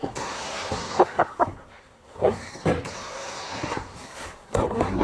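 Rhino 4500 lb 12 V electric winch running, reeling in its cable under load as it drags a person sitting on a caster dolly across a wooden trailer bed, the casters scraping and sticking instead of rolling. A few louder knocks and scrapes come partway through and near the end.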